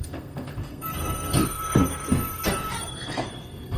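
A telephone ringing, louder with several held high tones through the middle.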